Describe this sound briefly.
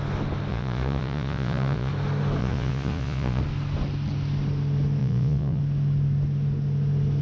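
Small lobster boat's engine running steadily at speed, a constant low drone, under the rush of the bow wave spraying past the hull and wind on the microphone.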